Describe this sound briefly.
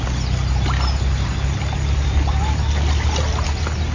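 Water splashing from a hooked rohu being pulled in and landed.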